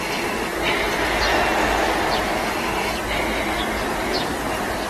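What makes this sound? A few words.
vehicle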